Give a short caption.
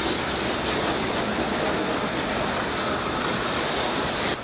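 HO-scale Auto World Thunderjet slot cars racing, their small pancake motors whirring and their pickups and tyres hissing along the plastic track.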